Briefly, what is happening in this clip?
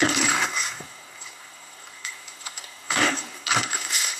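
Hard plastic parts of a Dyson cordless stick vacuum being handled and worked on: scattered clicks, taps and knocks.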